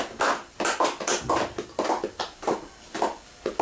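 A rapid run of sharp hand smacks, about three or four a second, growing fainter toward the end.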